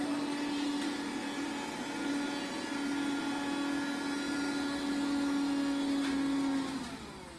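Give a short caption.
Electric mixer grinder grinding soaked chana dal into vadai batter.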